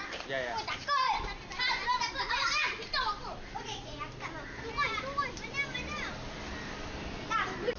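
Children's high-pitched voices chattering and calling out, loudest in the first three seconds and then quieter.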